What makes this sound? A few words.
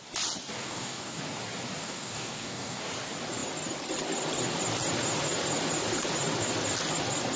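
ambient noise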